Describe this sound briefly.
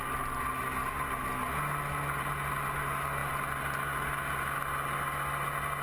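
On-board sound of a 250 cc twin-cylinder sport motorcycle engine running at highway speed over a low rush of wind and road noise.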